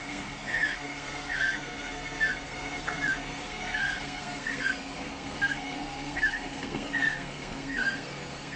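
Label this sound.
chirp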